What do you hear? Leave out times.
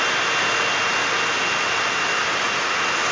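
Water-test booth jets spraying a Range Rover Evoque's body, a loud steady hiss of water on the car, as in a water leak test.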